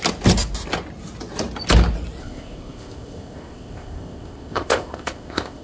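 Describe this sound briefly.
Clicks and knocks of a balcony door being unlocked and opened, its latch and frame handled.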